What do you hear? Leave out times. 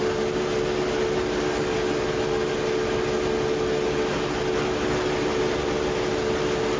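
Strapping-line winder machinery running with a steady hum, several steady tones over a wash of mechanical noise, as plastic strap winds onto the spools.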